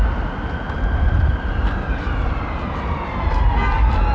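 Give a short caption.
Emergency vehicle siren on a slow wail.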